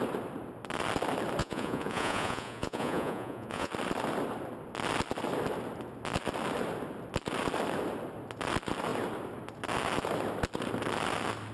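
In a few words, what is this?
fireworks cake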